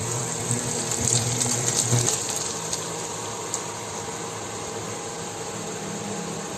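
Sauteed eggs with tomatoes and onion sizzling in oil in a pan: a steady hiss with scattered crackles, busiest in the first couple of seconds, over a steady low hum.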